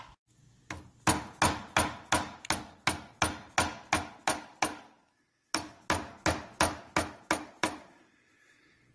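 A mallet rapping a wrench on the engine-sprocket nut of a 1971 Triumph Tiger 650's primary drive to tighten it down, with a short ring to each blow. The blows come about three half a second in two runs, with a brief pause between.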